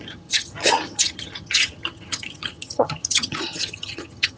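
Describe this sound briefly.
A person eating seafood boil close to the microphone: irregular chewing and crunching bites, one after another.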